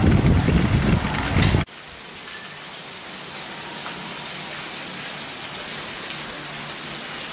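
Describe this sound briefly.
Heavy monsoon rain pouring.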